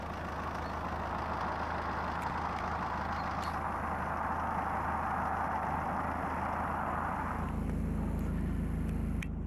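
Delivery van's engine idling, heard from inside the cab, with a steady hiss over it that stops about three-quarters of the way through. After that the engine's low drone is clearer.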